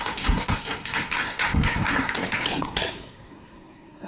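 Audience applauding: a dense patter of hand claps with one sharper clap near the end, fading out about three seconds in.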